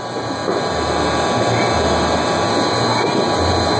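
Continuous rumble and crackle of many distant fireworks and firecrackers going off all around. Sharper pops stand out at the very start, just under a second in, and a little past three seconds.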